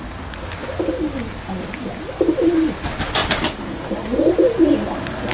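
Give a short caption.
Domestic tumbler pigeons cooing over and over, with overlapping calls.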